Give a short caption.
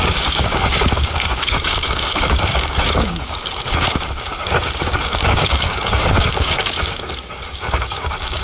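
Mountain bike ridden downhill on a rough dirt trail: continuous clattering and rattling of the bike over bumps with a rushing noise underneath.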